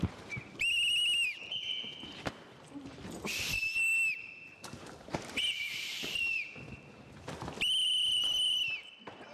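A pea whistle blown in four loud, trilling blasts, each under about a second and a half long, with short knocks and scuffling between them.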